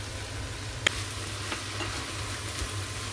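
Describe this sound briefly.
Bean sprouts and a minced pork and diced vegetable filling sizzling in a non-stick frying pan while a wooden spatula stirs them.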